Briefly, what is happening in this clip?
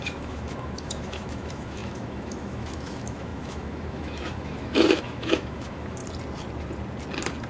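A person biting and chewing crispy fried chicken wings.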